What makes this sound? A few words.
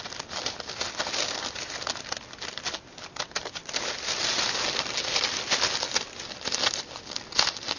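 tissue paper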